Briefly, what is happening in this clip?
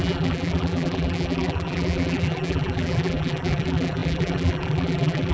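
Steady low rumble of urban background noise, with no single event standing out.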